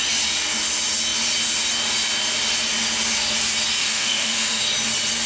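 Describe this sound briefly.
Skilsaw table saw running steadily, at times cutting pre-glued pine panels.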